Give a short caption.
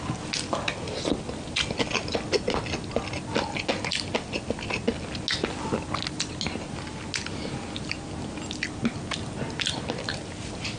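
A person chewing and biting close to the microphone on grilled Filipino street food (ihaw-ihaw skewers).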